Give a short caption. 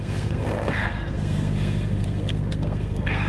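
Fishing cutter's engine running steadily, a low even hum.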